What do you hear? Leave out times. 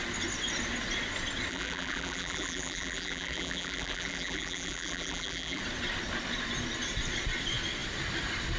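Grain-cleaning and sorting machines running: a steady, high-pitched mechanical whine and hiss that flickers continuously, with a few faint knocks.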